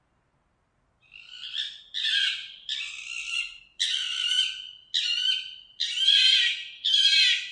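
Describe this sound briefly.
Red fox mating call.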